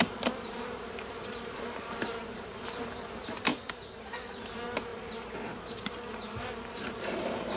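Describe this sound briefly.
Honey bees buzzing in a steady drone around an opened hive, with a few sharp clicks.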